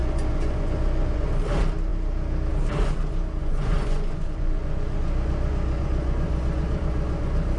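Backhoe engine running steadily close by, a constant low drone, with a few brief louder rushes about two, three and four seconds in.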